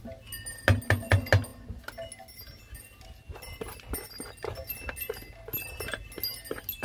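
Plastic food container knocked against the rim of a cast iron Dutch oven to shake out chopped onion: four sharp knocks about half a second in, followed by lighter clicks and taps.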